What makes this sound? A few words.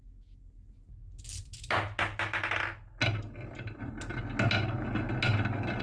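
marbles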